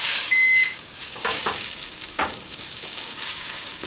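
Egg white sizzling in a frying pan while a spatula scrapes and folds it, with a couple of short scrapes later on. Two short beeps a second apart near the start, from a microwave oven signalling that its timer has finished.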